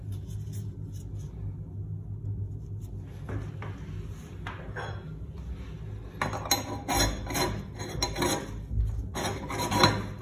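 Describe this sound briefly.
Parts of a Sloan toilet flush valve being handled and refitted: scattered clicks and light scrapes of plastic and metal.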